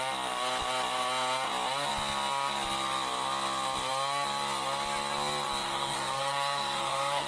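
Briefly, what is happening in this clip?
Two-stroke gasoline chainsaw ripping lengthwise through a thick mahogany plank. The engine runs under steady load.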